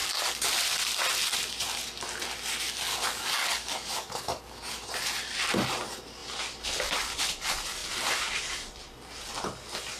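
Plastic bubble wrap crinkling and rustling as it is pulled off a cardboard box and bunched up, loudest in the first couple of seconds, then softer. A few soft knocks come later.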